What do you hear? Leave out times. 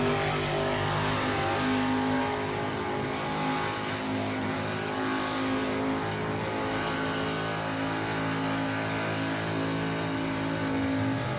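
Mud-bog truck engines running hard at high revs through a mud pit.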